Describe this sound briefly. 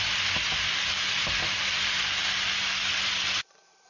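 Vegetables sizzling in hot oil in a stainless-steel pan as they are stirred with a spatula, with a few light scrapes.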